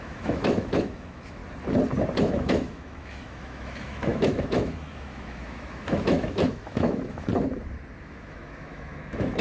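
Cars rolling over the worn wooden plank deck of a disused railway level crossing: the boards clatter and knock under the wheels in about six bursts, each a quick double knock. This racket is the noise that carries to nearby flats every time a vehicle crosses.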